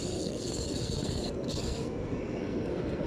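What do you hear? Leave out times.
A steady rush of water and wind noise.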